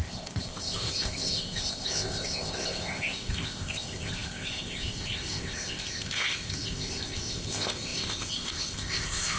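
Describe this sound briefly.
Water sloshing and splashing around legs wading through shallow water.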